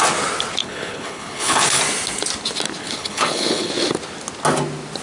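Soft rustling and scattered light clicks of hands handling the wiring and sheet-metal case of an open computer drive enclosure.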